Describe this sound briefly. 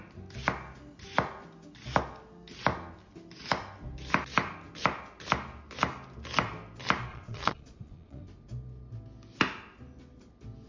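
Chef's knife slicing onion, potato and carrot on a bamboo cutting board.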